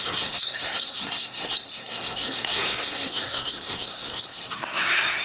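Metal handle being rubbed back and forth on a flat sharpening stone in quick, even strokes, stoning dings and burrs flat on a surface that must seat against another part. The strokes stop about four and a half seconds in.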